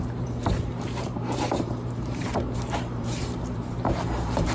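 Metal fork stirring ricotta and shredded mozzarella in a ceramic bowl, with about six light, irregular clicks as the fork knocks against the bowl.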